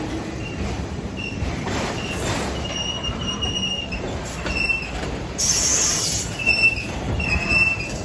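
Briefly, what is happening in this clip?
Freight train of autorack cars rolling past at close range: a steady rumble of wheels on rail, with short high-pitched wheel squeals coming and going.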